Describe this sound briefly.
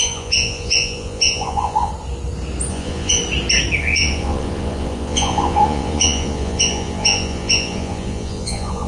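Wild birds calling: quick runs of short, sharp high chirps.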